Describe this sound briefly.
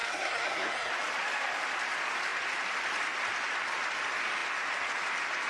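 A large audience applauding, a long, steady ovation that swells in right after a line of a speech.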